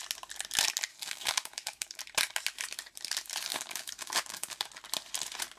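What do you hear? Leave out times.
Foil wrapper of a Pokémon trading card booster pack crinkling and tearing as hands work it open.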